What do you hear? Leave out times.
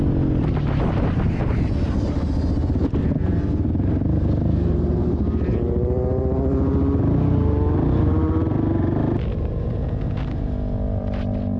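Helmet-camera sound of motorcycles on the road.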